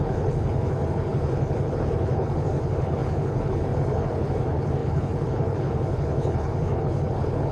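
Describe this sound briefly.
B-17G Flying Fortress's Wright R-1820 Cyclone radial engines running steadily at low power while the bomber taxis, heard from inside the aircraft as a loud, even drone.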